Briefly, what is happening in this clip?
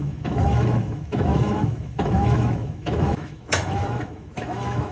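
Top-loading washing machine agitating a load in sudsy water.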